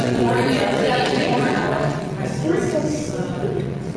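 Indistinct voices of spectators talking in an ice rink, with no clear words.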